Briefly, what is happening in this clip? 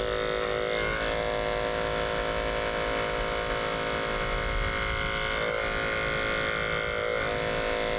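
Corded electric dog grooming clippers with a #30 blade running with a steady hum while trimming the fur between a puppy's paw pads.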